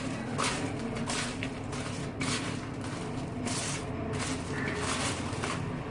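Crisp french fries being stirred and tossed by hand on a paper towel: irregular rustling, crackling strokes, roughly one or two a second.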